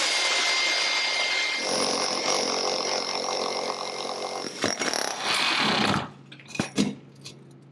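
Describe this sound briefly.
Corded power drill cutting a 3-inch hole through the wall with a hole saw.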